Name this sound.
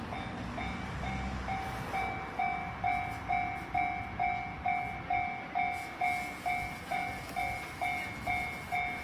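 level crossing bell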